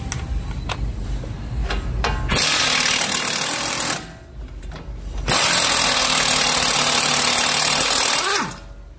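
Pneumatic impact wrench running in two bursts, a short one and then a longer one of about three seconds, removing the nut from the tie rod end. A few light clicks of tool handling come before it.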